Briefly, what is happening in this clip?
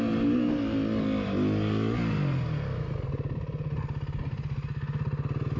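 Dirt bike engine revving hard as it rides up a soft sand slope.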